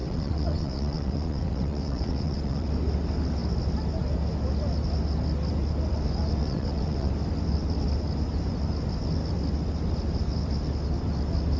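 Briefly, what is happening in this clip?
Cicadas singing in a steady chorus: a continuous high buzz with a fine flicker, over a low steady rumble.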